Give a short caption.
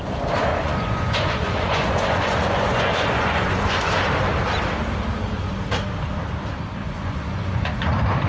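Caterpillar hydraulic excavator running at a demolition site, with irregular metallic clanks and crashes as its grapple handles and drops scrap sheet metal into a steel roll-off container.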